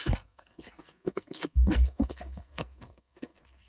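Cardboard shipping box and its packaging being handled and opened by hand: irregular rustling, crinkling and scraping with a few dull knocks, loudest about two seconds in.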